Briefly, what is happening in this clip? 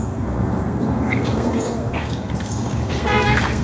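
Pond aerator bubbling up through the water.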